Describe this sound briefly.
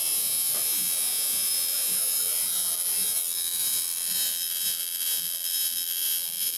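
Electric tattoo machine buzzing steadily while lining a tattoo outline.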